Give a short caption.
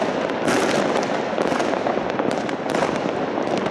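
Mass New Year's fireworks.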